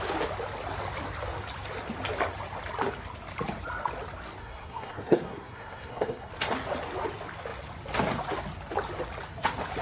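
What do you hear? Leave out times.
Water splashing and sloshing as large crocodiles thrash and move through a feeding pool, with repeated short, sharp splashes scattered throughout.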